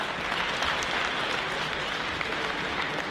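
Audience applauding, a steady patter of clapping.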